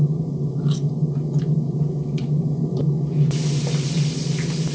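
Hot peppers going into hot frying oil: a loud hissing sizzle starts suddenly about three and a half seconds in. Under it runs a steady low hum, with a few light clicks before the sizzle.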